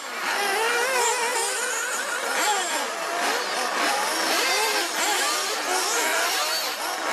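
Several 1/8-scale nitro RC buggy engines, small two-stroke glow motors, running and revving together, their overlapping pitches constantly rising and falling.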